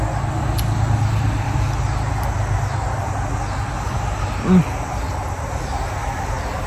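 Steady background chirring of insects outdoors, with a brief hum of a person's voice about four and a half seconds in.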